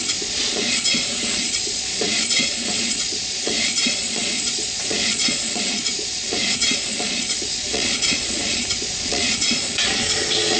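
Large horizontal model steam engine running smoothly, faint with soft regular ticking from its motion. There is a sharper click about ten seconds in, after which a faint steady hum comes in.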